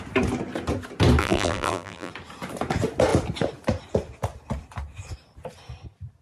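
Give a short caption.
Hurried footsteps in soft shoes on a tiled floor.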